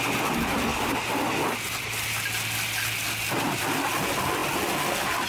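Garden hose spray nozzle jetting water onto a car's paint, wheel and the wet pavement: a steady, loud hiss of spray.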